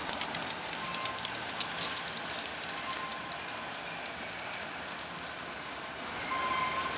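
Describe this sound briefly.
Autorack freight train rolling past.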